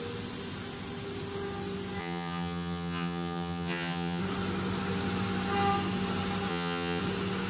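Four-axis ATC CNC wood router running, a steady mechanical hum with several held whining tones. There is a brief sharp click about three and a half seconds in.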